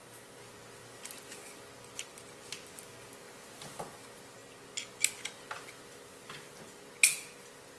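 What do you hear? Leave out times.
Scattered light clicks and taps from airsoft rifle parts being handled while a PolarStar engine and its mounting pins are fitted.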